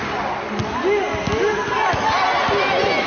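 A group of children shouting and squealing over one another in a large hall, with scattered thuds; a few high-pitched squeals near the end.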